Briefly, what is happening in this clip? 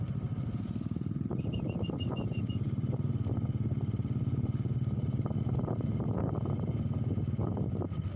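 Motorcycle engine running steadily while riding, heard from on the bike.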